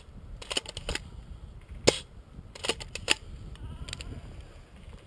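Footsteps through undergrowth, with dry twigs snapping and branches brushing: a series of sharp, irregular cracks, the loudest right at the start and about two seconds in.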